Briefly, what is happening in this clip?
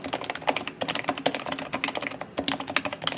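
Fast, continuous typing on a Live Oak keyboard built with Topre-style switches: 60 g dome switches with lubed sliders and silencing rings in a POM plate, gasket-mounted, under HHKB printed keycaps. The keystrokes come in a dense stream with a few short pauses.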